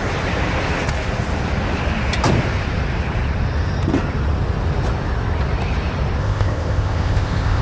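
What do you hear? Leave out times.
Steady road and engine rumble of a van heard from inside the cabin while it drives.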